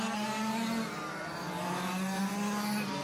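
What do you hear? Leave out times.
Several quarter-scale RC oval race cars lapping, their small engines revving up and easing off again and again as the pack goes around the corners, with a steady low hum underneath.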